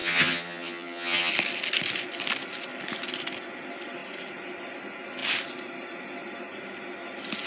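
Small clear plastic bag crinkling and rustling as tangled necklace chains are pulled out of it and handled, in several short spells with one sharp crackle about five seconds in.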